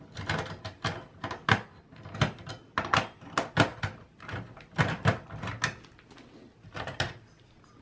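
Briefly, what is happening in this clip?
Screwdriver backing out the CPU heat sink screws of a Dell OptiPlex 5050 small-form-factor desktop.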